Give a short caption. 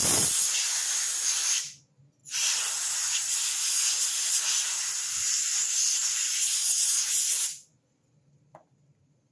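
Aerosol can spraying into a battery compartment: two short hissing blasts.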